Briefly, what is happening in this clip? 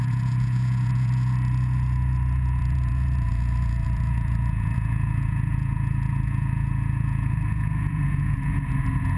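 Motorcycle engine running steadily on the move.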